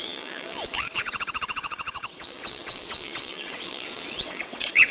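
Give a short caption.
Birds singing.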